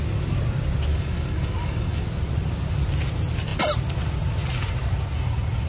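Steady high insect drone over a low background rumble, broken about three and a half seconds in by one short, sharp sound, the loudest moment.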